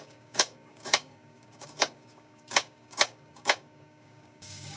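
Seven sharp taps or knocks at uneven intervals, about half a second to a second apart. A steady hiss starts near the end.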